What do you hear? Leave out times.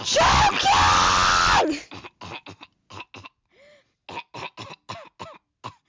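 A voice acting out choking.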